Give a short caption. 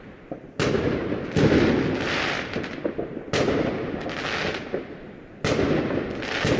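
Fireworks bursting one after another.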